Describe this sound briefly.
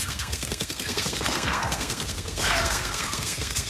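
Rapid automatic gunfire, dense continuous bursts of shots standing in for the blasters' fire.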